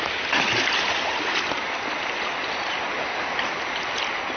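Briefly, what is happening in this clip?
Water sloshing and swishing steadily as a person moves chest-deep through a muddy pond.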